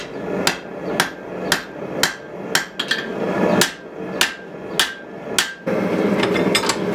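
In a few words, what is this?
hammer and chop saw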